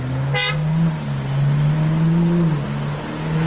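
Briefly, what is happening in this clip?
Ferrari engine revved over and over in slow traffic, its note rising and falling, with car horns tooting. Later it gives way to steady traffic and road noise.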